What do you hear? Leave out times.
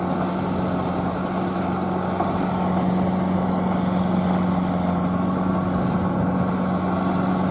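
Kubota L4508VN tractor's four-cylinder diesel engine running steadily with a constant low hum while it pulls a rotary tiller through flooded paddy mud.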